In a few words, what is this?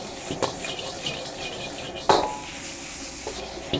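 wok ladle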